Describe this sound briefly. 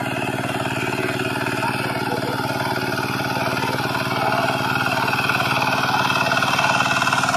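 DF 20 hp two-wheel walking tractor's single-cylinder diesel engine running steadily under load while it works a flooded paddy, growing louder as it comes closer.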